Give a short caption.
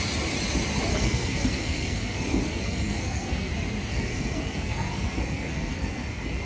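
A train passing.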